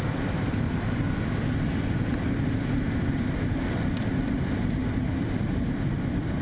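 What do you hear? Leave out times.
Cabin running noise of a 200 Series Shinkansen electric train at speed: a steady, loud rumble of wheels on rail and rushing air.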